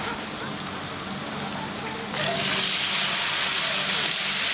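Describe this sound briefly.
Spice masala frying in oil in a large metal pot, sizzling steadily.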